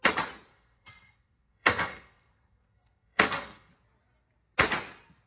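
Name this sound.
gunshot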